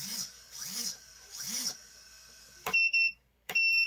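TBS 2750 kV brushless motors of an FPV quadcopter blipped three times in quick succession, each a short whine rising and falling in pitch, sounding smooth. About three seconds in comes a sharp click with a short high beep, then another click and beep a second later.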